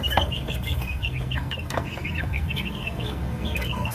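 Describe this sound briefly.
A flock of half-grown chicks peeping continuously in many short, high chirps while they feed, with scattered sharp taps of beaks pecking at the feed dish and wooden floor.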